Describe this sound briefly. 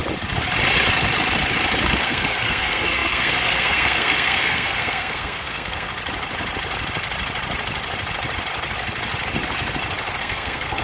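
Dirt bike running along a gravel road.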